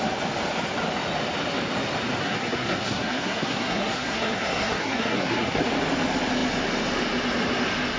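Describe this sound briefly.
Class 38 steam locomotive (a Prussian P 8) hauling a train of coaches, approaching, running past close by and moving away.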